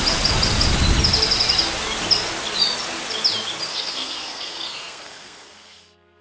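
Steady rushing of a river or falls, with a small bird's high chirps and trills over it; the whole scene fades out near the end.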